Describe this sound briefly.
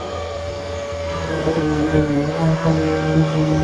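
Random orbital sander working filler on a plastic car bumper, with the Kärcher wet-and-dry vacuum running on its dust-extraction hose. The motors give a steady whine that wavers slightly in pitch as the sander is pressed and moved over the surface.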